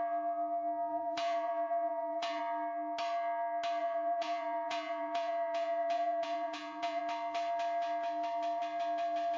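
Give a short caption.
A small Buddhist temple bell is struck with a mallet, its ringing sustained throughout.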